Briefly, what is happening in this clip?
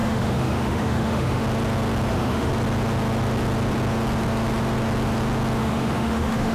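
Blade 360 CFX electric RC helicopter in flight, heard from its onboard camera: a loud, steady hum from the motor and rotor, with rushing wind noise over the microphone.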